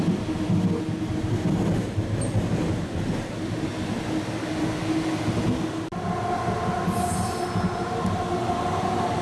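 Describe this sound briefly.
AirTrain JFK car running along its elevated guideway, heard from inside: a steady rumble of the ride.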